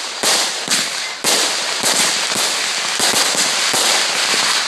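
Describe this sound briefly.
Aerial fireworks bursting overhead.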